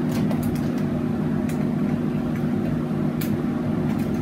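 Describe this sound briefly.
Steady low room hum with a few faint clicks and ticks from hands working the wires and old switch at a metal wall box.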